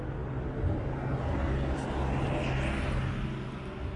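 Road traffic going by close at hand: a steady low rumble of vehicles on the road, with one vehicle swelling louder as it passes between about two and three and a half seconds in.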